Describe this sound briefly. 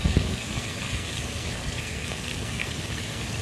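Food deep-frying in a pot of hot oil on a portable gas stove: a steady crackling sizzle.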